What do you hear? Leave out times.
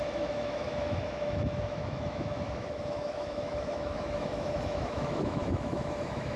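ČKD 'Hummel' (Čmelák) diesel locomotive running and drawing nearer.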